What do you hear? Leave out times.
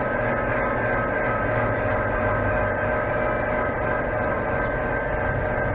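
Metal handling noise from a disc brake caliper being manoeuvred back over new brake pads.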